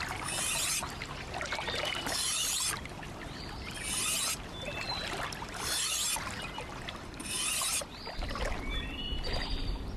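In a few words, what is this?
knife sharpening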